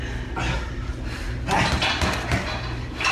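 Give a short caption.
Boxing gloves punching a hanging heavy bag.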